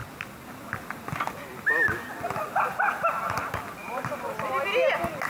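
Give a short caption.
Beach volleyball being played: sharp slaps of hands and arms on the ball at irregular intervals, with players' shouts and calls in between.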